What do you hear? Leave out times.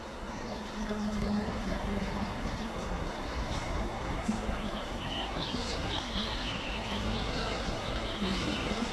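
Small songbirds chirping and twittering in short calls over a steady low background noise.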